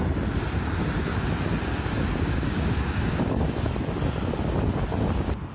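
Muddy flash-flood water rushing down a wash, a loud steady roar mixed with wind buffeting the microphone. The sound drops off suddenly near the end.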